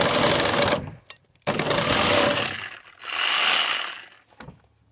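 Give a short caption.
Hychika 20-volt cordless reciprocating saw cutting pallet wood and nails with a metal-cutting blade. Three short bursts of cutting come first.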